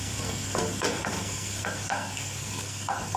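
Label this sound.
spatula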